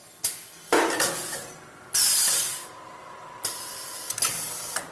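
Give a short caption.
Pneumatic cylinders on an automated stamping die cycling: sharp hisses of compressed air exhausting from the valves.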